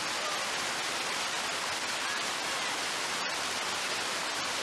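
Steady rush of a shallow, rocky creek flowing over stones: an even hiss of running water.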